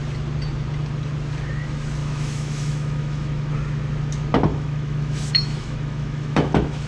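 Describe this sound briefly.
Scattered sharp metal clinks and taps at irregular intervals, from tools and engine parts being handled during assembly, over a steady low hum.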